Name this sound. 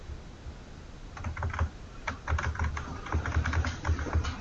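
computer keyboard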